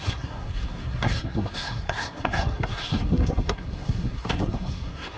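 Wind rumbling on the microphone, with scattered knocks of a knife and pineapple against a plastic cutting board.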